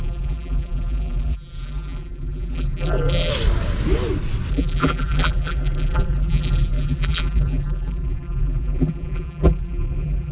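Rustling and a few sharp clicks inside a stationary car's cabin, over a steady low rumble.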